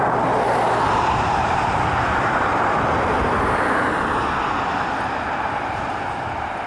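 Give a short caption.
A vehicle passing on the road.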